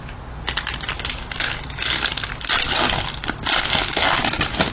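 Foil wrapper of a Topps 2020 Update Series baseball card pack crinkling and tearing as it is handled and ripped open by hand. It starts about a second in and comes in irregular crackling bursts, loudest in the middle.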